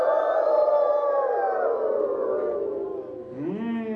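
A man imitating a wolf howling with his voice: one long howl that slowly falls in pitch and fades, then a shorter, lower rising-and-falling call near the end.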